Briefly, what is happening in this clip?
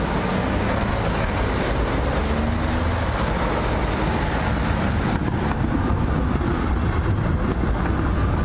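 Vienna city tram rolling past close by on curved street track, its steel wheels running on the rails, over steady road traffic noise.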